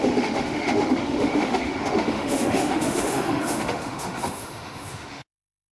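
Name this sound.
train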